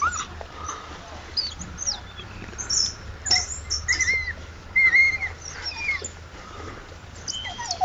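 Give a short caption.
African wild dogs giving high-pitched twittering calls: a string of short chirps and squeaks.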